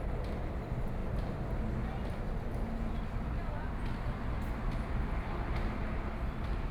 中山區集英里, Taipei City - walking in the Street
walking in the Street, MRT train sound